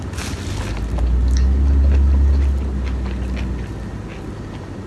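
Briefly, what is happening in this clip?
Close-up chewing and crunching of a mouthful of food with fresh raw greens, in several spells, with small clicks and rustles of leaves being picked over.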